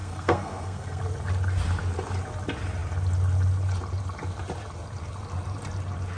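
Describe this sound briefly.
Marinated chicken frying in a pan of spiced masala gravy: a steady sizzle, with a couple of sharp knocks of the spoon against the pan and a low hum underneath.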